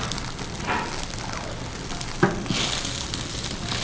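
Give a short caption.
Fish broth with pickled cabbage bubbling and sizzling steadily in a large iron wok as it is stirred with chopsticks.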